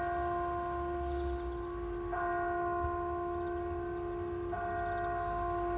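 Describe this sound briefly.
Clock tower bell striking twelve.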